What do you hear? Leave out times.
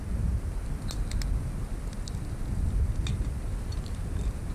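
Small campfire crackling with scattered sharp snaps, over a low, uneven rumble of wind on the microphone.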